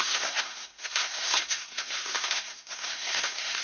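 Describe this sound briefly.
Plastic bubble wrap crinkling and rustling as it is handled and unrolled by hand, a dense run of irregular crackles.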